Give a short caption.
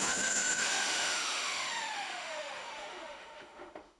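Electric hammer drill (perforator) drilling.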